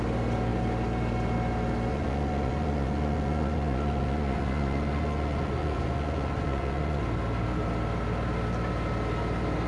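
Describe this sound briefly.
Engine of a small motorised ride train running steadily as the train rolls along: a constant low hum with a few faint steady whining tones above it.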